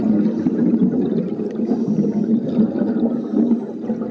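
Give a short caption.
Underwater scuba ambience.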